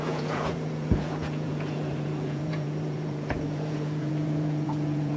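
A steady low hum with a couple of faint ticks, about one and three and a half seconds in.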